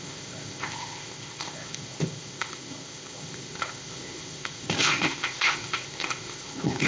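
Scattered clicks and knocks of a 3D-printed plastic prosthetic hand and arm being handled on a tabletop: a few faint ticks, a cluster of clacks about five seconds in, and the loudest knock about seven seconds in.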